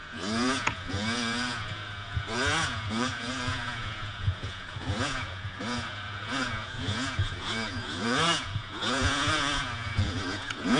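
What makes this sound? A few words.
dirt bike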